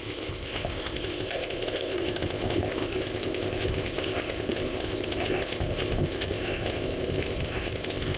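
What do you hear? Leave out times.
Mountain bike riding over a rough gravel and dirt track: tyres rolling over loose stones and the bike rattling, with scattered sharp clicks over a steady low rumble.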